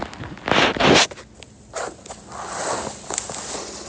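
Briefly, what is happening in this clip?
Plastic magnetic building tiles being handled: irregular rustling scrapes and small clicks.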